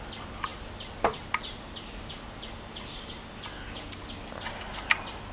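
A bird chirping steadily in the background, short high falling notes about three a second. Over it come a few small sharp clicks from handling a vintage Argus camera and its lens, about half a second in and again near the end.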